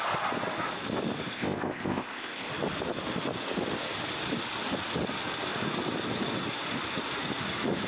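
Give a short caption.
Miniature live-steam locomotive hauling a riding train along the track: a steady clatter of wheels on rails mixed with the engine's running and wind on the microphone.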